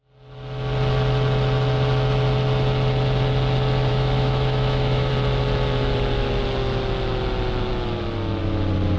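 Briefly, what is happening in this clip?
Paramotor engine and propeller running in flight.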